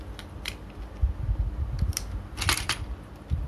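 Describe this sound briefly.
Small, sharp clicks and taps of hard plastic toy parts being handled and worked apart by hand, around a metal shaft and plastic lock collar.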